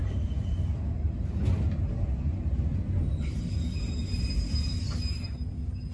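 Choshi Electric Railway train running along the track, heard from aboard: a steady low rumble of wheels and running gear, with a faint high squeal from about three seconds in that lasts about two seconds.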